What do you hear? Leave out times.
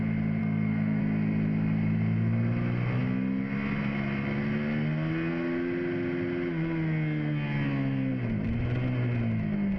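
Suzuki SV650S's 645 cc V-twin engine under hard use on track, its pitch climbing as it accelerates and dropping sharply several times as the rider shuts off and changes down for corners.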